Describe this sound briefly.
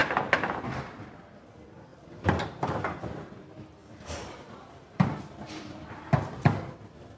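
Foosball table in play: irregular sharp clacks and knocks as the ball is struck by the plastic men and bangs off the table, with rods knocking, about a dozen hits in all.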